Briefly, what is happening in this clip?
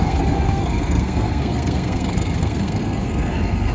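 Class 31 diesel locomotive, with its English Electric V12 engine, pulling away as its train of coaches rolls past at low speed.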